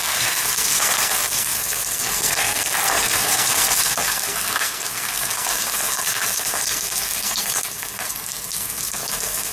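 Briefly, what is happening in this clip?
Oil sizzling steadily around a flatbread frying in a black iron pan, swelling louder a few times.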